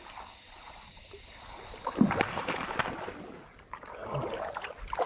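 Creek water splashing and sloshing as a hooked bass thrashes at the surface, loudest in a burst of splashes about two seconds in.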